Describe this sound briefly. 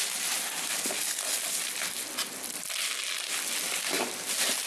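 Bubble wrap crinkling and crackling as hands pull it off a small boxed item, with louder bursts as it is gripped and bunched.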